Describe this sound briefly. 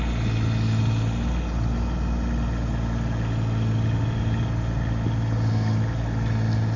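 Kubota KX41-3V mini excavator's diesel engine running steadily as the machine moves, with a few short knocks.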